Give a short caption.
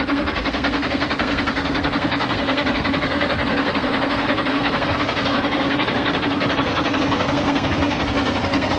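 Narrow-gauge steam locomotive running under steam.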